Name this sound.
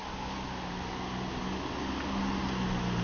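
vehicle engine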